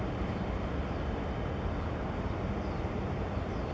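Steady low rumble of a large container ship under way close by, blended with an even outdoor rush of noise.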